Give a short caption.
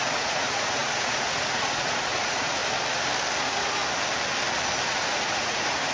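Ground fountain firework burning, a steady loud hiss of spraying sparks.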